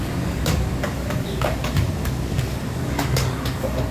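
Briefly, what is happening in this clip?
Feteer dough being stretched, slapped and folded on a metal counter: scattered knocks and slaps, a few sharp, over a steady low rumble.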